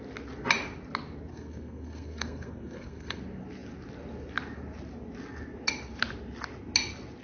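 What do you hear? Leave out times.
A metal spoon clinking against a glass bowl at irregular intervals while stirring minced chicken momo filling.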